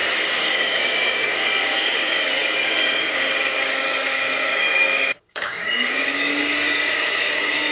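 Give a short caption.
Electric mixer running on high, its beaters whipping a runny egg, oil and spice mixture in a steel bowl.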